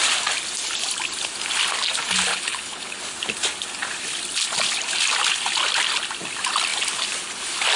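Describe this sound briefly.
Shallow lake water splashing and sloshing in irregular bursts as a person in hip waders wades about and hauls a waterlogged log out of the water.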